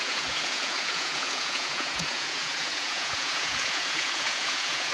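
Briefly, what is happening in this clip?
Small stream splashing and rushing steadily down rock ledges in little cascades.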